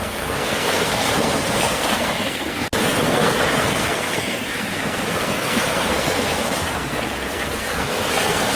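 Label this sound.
ocean waves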